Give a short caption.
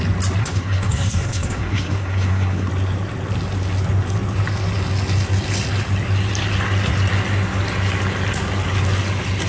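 Soy-and-sugar sauce bubbling and sizzling around pork belly pieces in a nonstick pan as it reduces to a glaze, with sharp spitting crackles now and then. A steady low hum runs underneath.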